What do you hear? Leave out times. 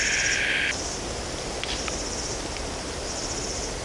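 Insects calling in dry bushland.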